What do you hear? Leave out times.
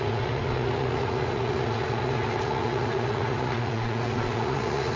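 John Deere 540E cable skidder's diesel engine running steadily, heard from inside the cab.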